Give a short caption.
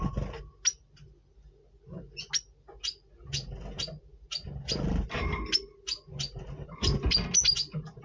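Red siskins calling in breeding mood: a run of short, high chirps with a few quick twittering phrases, among soft knocks and rustles of birds moving about the cage.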